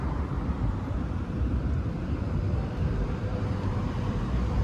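Road traffic on a city street: cars passing in a steady, even rumble of engines and tyres, with a faint steady hum joining about halfway through.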